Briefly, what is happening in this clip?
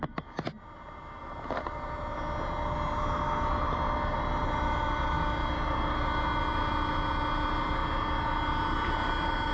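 Heavy machinery running steadily with a constant hum and low rumble while an old chain-and-sling trailer dump tips a trailer loaded with mulch.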